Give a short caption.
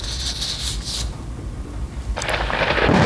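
Horror-film soundtrack: a steady low rumble with faint scrapes and rustles.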